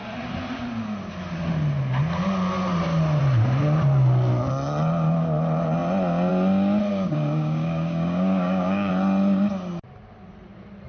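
Rally car engine at high revs through a tight hairpin: the pitch drops and climbs again a few times as the driver brakes and changes gear, then holds high as the car accelerates away. The sound cuts off suddenly about nine and a half seconds in, leaving a quieter, more distant engine.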